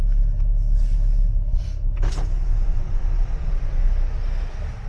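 Car driving slowly through a multi-storey car park, heard from inside the cabin: a steady low rumble of engine and tyres, with a single short thump a little over two seconds in.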